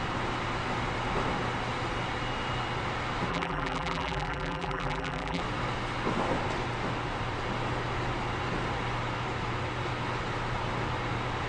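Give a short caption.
JR Kyushu 813 series 200-subseries electric multiple unit, with Toshiba GTO VVVF traction equipment, running at a steady speed, heard from inside the car: a steady rumble of wheels on rail with a constant low hum.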